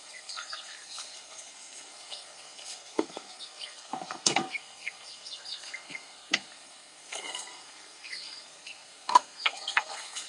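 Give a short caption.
A cleaver knocking through a green papaya onto a wooden board, with a few scattered knocks.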